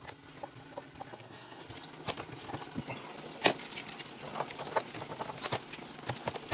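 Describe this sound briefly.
Irregular metallic clicks, knocks and scrapes of a pipe wrench and fittings being worked at the hot-water outlet on top of a water heater, as the hot-water line is taken off the tank.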